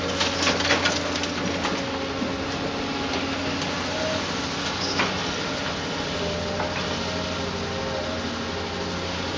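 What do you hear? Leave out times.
Diesel engines of Doosan hydraulic excavators running steadily under load, with scattered clanks and knocks from the buckets digging into rock and soil.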